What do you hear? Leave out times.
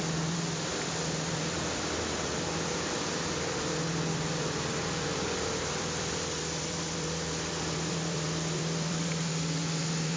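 Elgin Pelican street sweeper running steadily, its diesel engine humming at a constant pitch under a steady high hiss.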